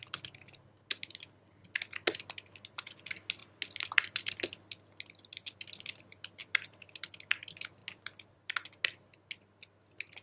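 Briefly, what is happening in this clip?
Typing on an Apple keyboard: quick runs of light key clicks, with a few short pauses between runs.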